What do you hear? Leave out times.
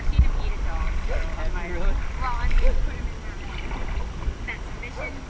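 Indistinct voices talking, heard in short scattered bursts over a steady low rumble.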